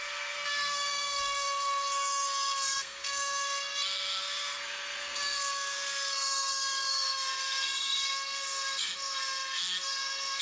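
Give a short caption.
Handheld rotary tool grinding out the inside of a 2-inch PVC pipe fitting so the pipe can slide through it. The motor whines steadily and rasps on the plastic, getting louder and quieter as the bit bites and eases off.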